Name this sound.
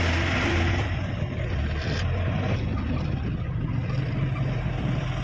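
truck engine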